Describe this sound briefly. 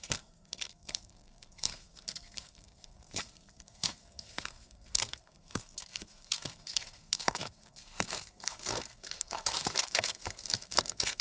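A metal putty knife stirring and scraping a fast-setting crack-repair mortar in a plastic tub, a steady run of gritty scrapes and clicks.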